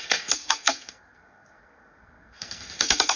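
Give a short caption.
Ares Amoeba AM-008 airsoft electric gun (AEG) firing.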